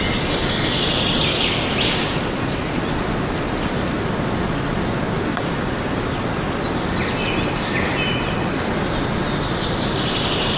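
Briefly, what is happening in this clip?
Outdoor nature ambience.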